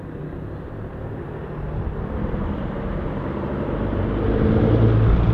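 Volvo FH16 520's 16-litre straight-six diesel with an open exhaust pipe, pulling away and coming closer, growing steadily louder. The deep engine note strengthens about four seconds in.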